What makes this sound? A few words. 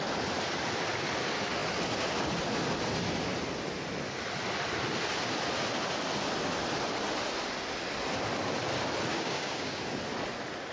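sea waves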